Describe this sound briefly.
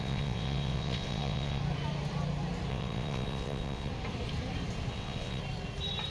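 Busy street sound during a foot march: steady traffic and vehicle engine noise, with background voices.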